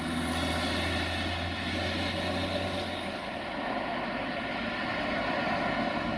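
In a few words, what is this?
engine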